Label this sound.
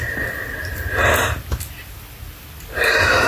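breath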